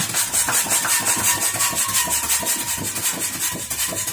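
Balloon pump blowing air into a long pink latex modelling balloon: a steady, fluttering rush of air.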